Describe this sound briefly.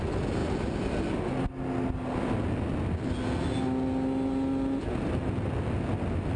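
Yamaha Banshee quad's parallel-twin two-stroke engine, fed by a single Trinity 2-into-1 carburetor, pulling along the road under way, with steady wind rush.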